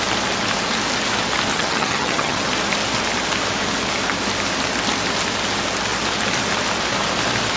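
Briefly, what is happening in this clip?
Steady rain falling on hard surfaces, with many small drop ticks in an even hiss.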